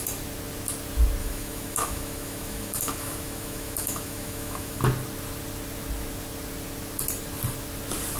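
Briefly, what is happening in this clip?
Typing on a computer keyboard.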